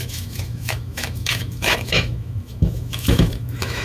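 A tarot deck shuffled by hand: a scattered series of soft card flicks and snaps, the loudest about two seconds in and just after three seconds.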